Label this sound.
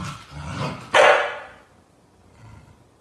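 dog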